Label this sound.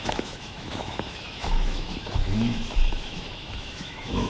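cow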